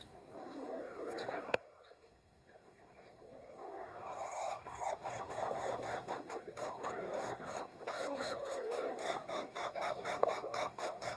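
Chickens clucking in a coop. A faint call or two comes first, then a single sharp click about one and a half seconds in. After a brief lull, rapid back-and-forth clucking starts and keeps going.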